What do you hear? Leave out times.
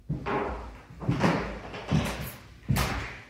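Footsteps on a hardwood floor.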